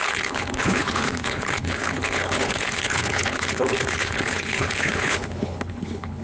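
Close rustling and crinkling of coat fabric right at the microphone as a deer presses and rubs against it, with a brief pitched squeak about three and a half seconds in; the rustling stops suddenly about five seconds in.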